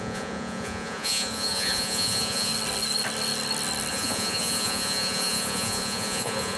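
Fishing reel squealing as a steady high whine with hiss, starting suddenly about a second in and stopping near the end, while the rod is bent hard under a hooked cuttlefish. A steady low hum from the boat runs underneath.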